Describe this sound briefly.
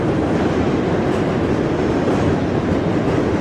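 Covered hopper cars of a freight train rolling past, their steel wheels on the rails making a steady noise.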